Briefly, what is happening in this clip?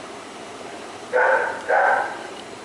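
Golden retriever barking in short single barks.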